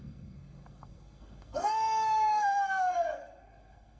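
A single long, drawn-out shouted parade word of command, starting sharply about two seconds in and sliding slowly down in pitch for about a second and a half, as the tail of the pipe band dies away at the start.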